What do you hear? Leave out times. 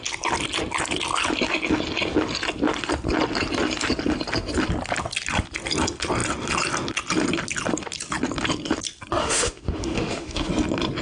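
A person chewing and eating close to the microphone: a continuous run of short, wet mouth clicks and bites with no talking.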